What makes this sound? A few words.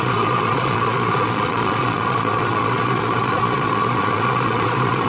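propane torch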